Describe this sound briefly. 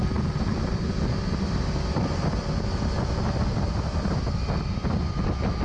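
MV Agusta F3 675's inline three-cylinder engine running under way, mixed with heavy wind noise on the bike-mounted microphone.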